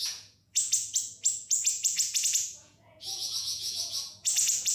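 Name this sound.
songbird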